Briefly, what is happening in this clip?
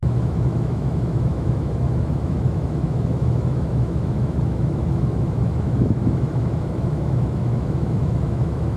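Freight cars rolling past close by: wheels clattering over rail joints, with short bursts of high wheel squeal.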